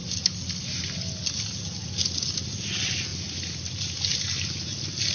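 Young macaques feeding from plastic milk pouches: irregular crinkling and rustling of the packets with wet smacking and sucking, and a few faint short calls.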